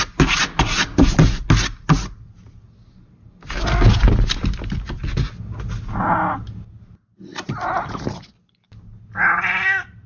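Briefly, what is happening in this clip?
A domestic cat scuffling in a cardboard box.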